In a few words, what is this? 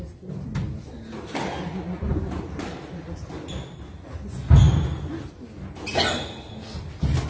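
squash ball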